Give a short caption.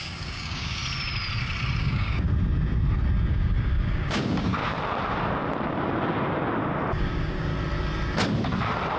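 M109A7 Paladin self-propelled howitzers firing.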